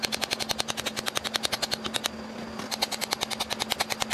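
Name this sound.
hammering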